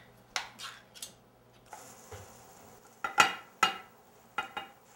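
Spatula scraping and clinking against a frying pan and plates as scrambled eggs are served: a string of sharp clatters, loudest about three and a half seconds in.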